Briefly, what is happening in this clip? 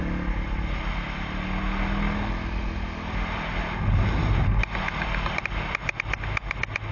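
Dirt bike engine with heavy wind rush on a helmet-mounted microphone at road speed, the engine note rising and falling with the throttle.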